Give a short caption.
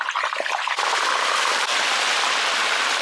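Battered crappie fillets deep-frying in hot oil in a cast-iron Dutch oven.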